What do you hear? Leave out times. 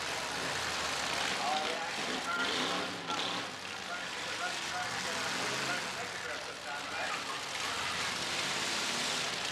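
Demolition derby cars running and revving as they ram each other, with a few sharp crashes of metal on metal, over a steady din of crowd voices.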